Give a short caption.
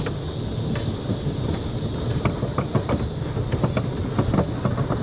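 Wooden roller coaster train heard from the front seat, its wheels rumbling and clattering loudly along the wooden track.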